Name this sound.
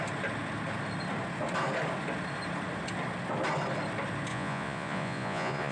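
pile driver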